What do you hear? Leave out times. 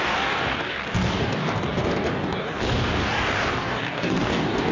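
Fireworks display.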